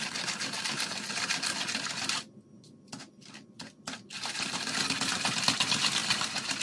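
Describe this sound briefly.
Hand whisk beating eggs and milk into a batter in a plastic bowl: a fast, steady rattle of strokes against the bowl. It comes in two long bouts.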